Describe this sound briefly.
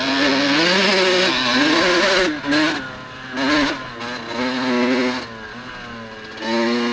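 Dirt bike engine under way, its note rising and falling again and again as the throttle is worked.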